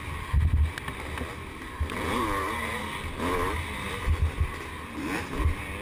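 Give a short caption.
1978 Husqvarna CR390's single-cylinder two-stroke engine racing on a dirt motocross track, its pitch rising and falling again and again as the throttle is opened and shut.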